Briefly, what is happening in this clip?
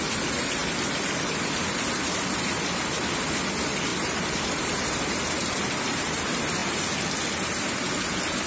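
Heavy rain pouring down in a steady hiss.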